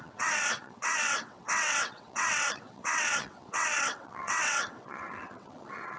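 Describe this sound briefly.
Carrion crow cawing in two quick runs of harsh, evenly spaced caws.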